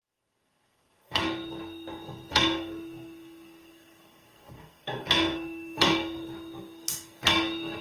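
A resonant sound object, likely metal, struck about six times at uneven intervals after a second of silence. Each strike rings on with the same steady tone and bright overtones before dying away.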